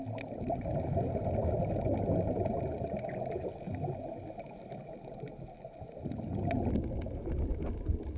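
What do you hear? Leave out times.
Water heard underwater through a camera housing.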